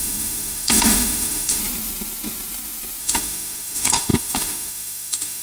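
A handful of faint, scattered clicks of a computer mouse and keyboard being worked. The loudest is a quick pair about four seconds in.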